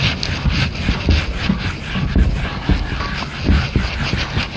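Whiteboard eraser wiping across a whiteboard in repeated rubbing strokes, faint, with a few light knocks.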